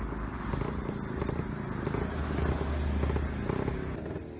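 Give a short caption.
Small vintage motorcycle's engine running as it is ridden past.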